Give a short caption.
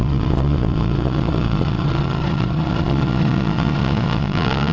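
Motorcycle engine of a tricycle (motorcycle with passenger sidecar) running steadily on the move, heard from inside the sidecar, with a steady low hum and road noise.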